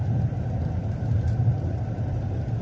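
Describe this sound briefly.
A car driving.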